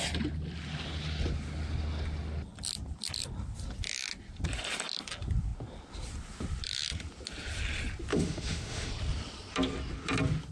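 Fishing tackle handled in an aluminum boat: scattered clicks, knocks and rustles as a baitcasting rod and reel are worked, after a low steady hum that stops about two seconds in.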